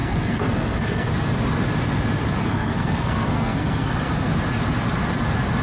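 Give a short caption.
Battery-electric Haulotte Star 20 vertical mast lift driving at its fast drive speed: a steady motor hum with small wheels rolling on concrete. A few sharp knocks and a couple of swells of scuffing noise come through along the way.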